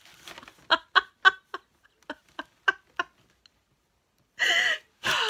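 A woman laughing: a quick run of short, evenly spaced "ha" bursts, then, after a pause, two longer breathy laughs near the end.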